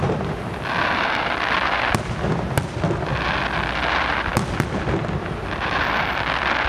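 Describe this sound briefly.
Aerial fireworks display.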